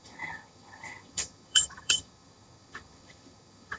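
A few sharp clinks, the two loudest about half a second apart near the middle, as a paintbrush is knocked against a hard container. A few faint, soft sounds come just before them.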